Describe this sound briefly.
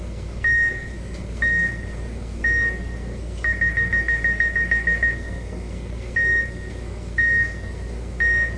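Computer beeps from motion-capture calibration software, all on one steady high tone.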